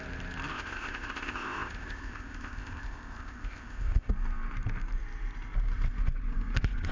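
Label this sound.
snowmobile engine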